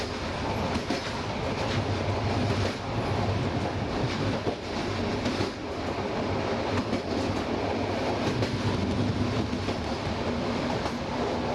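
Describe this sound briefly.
Passenger train coach running along the line: a steady rolling rumble with wheels clattering over the rail joints.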